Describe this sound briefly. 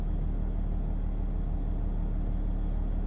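Engine of a low-floor city bus idling steadily, a low even hum with a fast throb underneath, heard from inside the rear of the passenger cabin.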